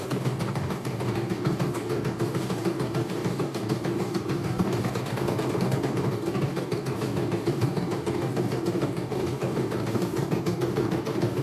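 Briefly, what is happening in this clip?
CNY computerized embroidery machine stitching a design, its needle going up and down in a rapid, steady clatter over a constant motor hum.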